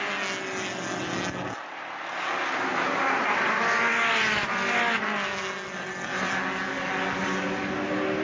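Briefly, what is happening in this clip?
Race cars running past at speed, their engines revving up through the gears in repeated rising sweeps, with long rising and falling changes in pitch as cars approach and pass.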